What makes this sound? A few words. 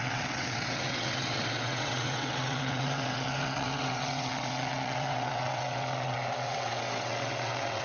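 tractor engine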